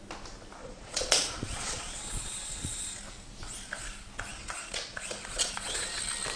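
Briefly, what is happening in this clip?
Small electric motor of a battery-powered, self-moving rubber-ended dog toy bone whining in spells, with knocks and clatter as it bumps and rolls on a wooden floor under a dog's nose and paws.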